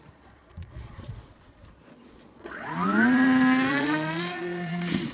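Small electric motor of a cardboard RC plane spinning its propeller up for a hand launch. It makes a buzzing whine that rises in pitch over about a second, then holds steady, and cuts out near the end with a sharp knock.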